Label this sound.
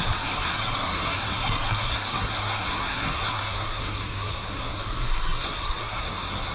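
tractor engine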